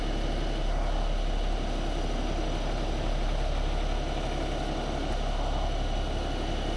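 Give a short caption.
Heavy diesel truck engine idling steadily, a low rumble with a steady whine above it, as a recovery winch slowly pulls a stuck dump truck out of deep mud.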